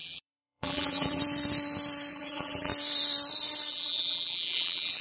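Cicada held between the fingers buzzing: a loud, harsh, high-pitched drone that starts after a split-second gap and swells a little toward the end.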